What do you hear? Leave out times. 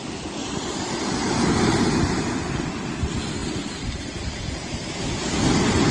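Small ocean waves breaking on a sand beach.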